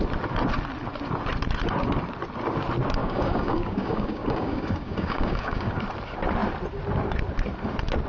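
Rustling with irregular clicks and knocks: handling noise of a caver's clothing and gear rubbing against a body-carried camera during a cave descent.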